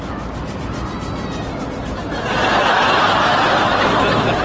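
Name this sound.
audience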